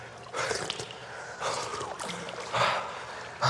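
Two swimmers in a pool splashing and breathing hard, with short gasps and splashes coming in bursts about once a second.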